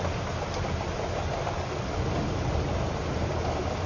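A car driving in rain: a steady low rumble of engine and tyres on wet road under an even hiss of rain.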